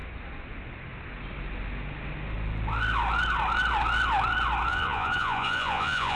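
Street traffic noise with a low rumble, then a little under halfway through a siren starts, its pitch sweeping up and down rapidly, about two sweeps a second; it stops shortly before the end.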